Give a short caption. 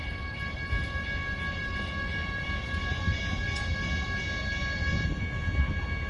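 Steady high-pitched electrical whine with several even overtones, holding one pitch throughout, over a low background rumble at a light-rail platform, with a few faint clicks.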